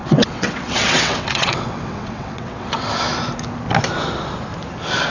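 Handling noise: scattered light clicks and taps with a few brief rustles, and a sharper knock about three and a half seconds in.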